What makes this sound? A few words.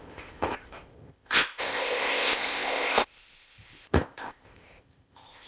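vacuum cleaner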